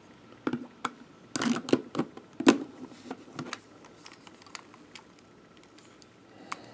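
Hard plastic clicking and knocking as a ranger action figure is handled and seated on a plastic toy horse. A flurry of clicks and knocks comes in the first few seconds, then a few scattered ticks.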